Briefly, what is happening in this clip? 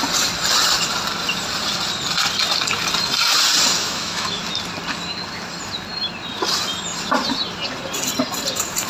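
Wild Asian elephant feeding in a tree: leaves rustling and twigs snapping in short, scattered bursts as it pulls at the branches with its trunk.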